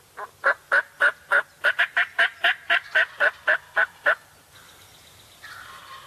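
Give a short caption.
Hunter's turkey call run aggressively.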